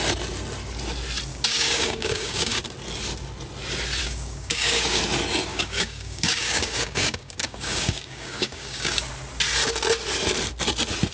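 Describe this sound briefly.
Thick, week-old freezer frost being scraped and scooped out in repeated long, gritty strokes, over a low steady hum.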